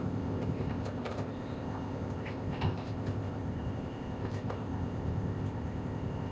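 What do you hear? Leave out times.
Grapple truck's engine and hydraulic pump running steadily to work the knuckle-boom grapple crane, a constant hum with a steady high whine over it. A few sharp clunks as the grapple handles bulky furniture.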